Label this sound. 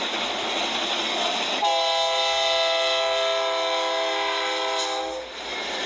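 train horn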